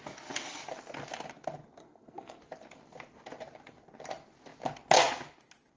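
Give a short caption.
Plastic housing of a SodaStream soda maker being handled and pried apart: irregular clicks, knocks and rattles, with several louder sharp knocks scattered through.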